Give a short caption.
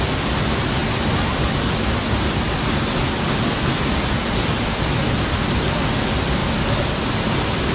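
Steady rush of a waterfall and the stream's running water.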